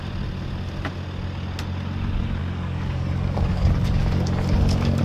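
Car engine running at steady low revs, growing louder as the car rolls slowly past close by on dirt, with a few small clicks over it.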